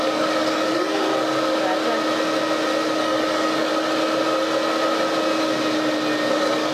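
Steady whir of a small electric motor, with a constant hum tone underneath and no change in level.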